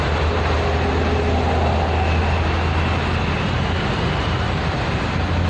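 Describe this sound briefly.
Steady rumble and hiss of toll-road traffic.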